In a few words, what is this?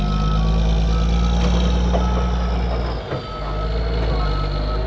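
tow truck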